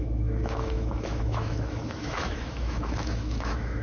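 Footsteps of someone walking over an overgrown outdoor garden path: a handful of soft, irregularly spaced steps.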